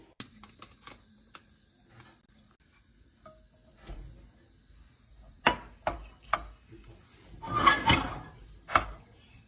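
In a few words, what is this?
frying pan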